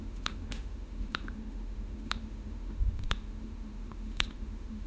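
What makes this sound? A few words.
mouth clicks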